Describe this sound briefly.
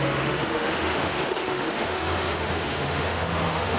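Several school bus engines running and revving.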